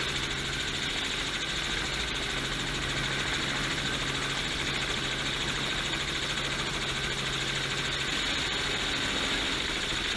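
Light helicopter's engine and rotor running steadily, heard from inside the open, doors-off cabin while it hovers low. It grows a little louder about three-quarters of the way through, then eases.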